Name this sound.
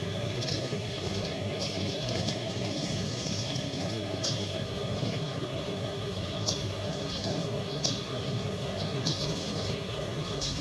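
bird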